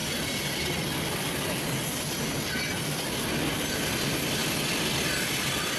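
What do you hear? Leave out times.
Loaded covered hopper cars of a long potash freight train rolling by on a curve: a steady rumble of wheels on rail, with faint high wheel squeal coming and going.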